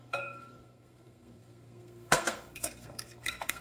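One ringing clink about a third of a second in, then, from a little past halfway, a fork beating eggs and milk in a bowl: rapid, irregular clicks of the fork against the bowl.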